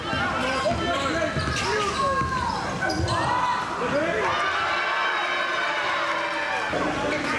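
A basketball bouncing on a hardwood gym floor during live play, with voices from players and onlookers in the gym.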